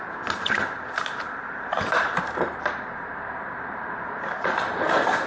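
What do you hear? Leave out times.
Foil trading card packs and a cardboard card box handled on a glass tabletop: packs set down in stacks and the box lifted, giving light taps, clicks and short rustling scrapes.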